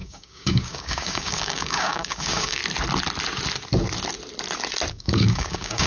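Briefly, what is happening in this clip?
Clear plastic shrink-wrap being torn and crinkled off a trading-card box by hand.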